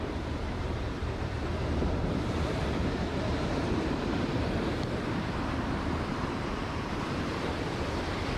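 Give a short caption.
Surf washing onto the shore, mixed with wind buffeting the microphone: a steady rush of noise.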